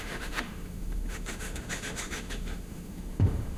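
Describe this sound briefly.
Cardstock being handled and pressed by hand as glued tabs are folded in to form a box: light scratching and rubbing of paper.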